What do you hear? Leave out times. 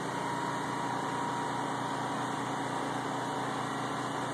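A motor running steadily, a dense, unchanging mechanical hum.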